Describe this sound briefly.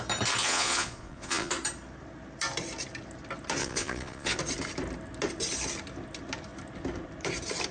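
Metal kitchen utensils, tongs and a metal strainer, clinking and scraping against a cooking pot in an irregular clatter of sharp knocks and short scrapes.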